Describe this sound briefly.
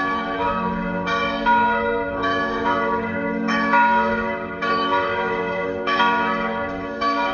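The Felsenkirche's church bells ringing: a steady, unbroken run of strokes whose tones overlap and ring on between strikes.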